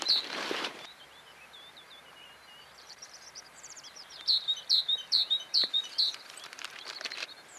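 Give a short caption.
Small songbirds singing in a birch wood, several phrases of quick repeated chirps.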